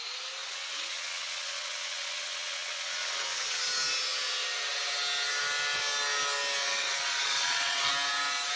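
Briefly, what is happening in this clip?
Angle grinder cutting through a computer's sheet-steel case with an abrasive disc.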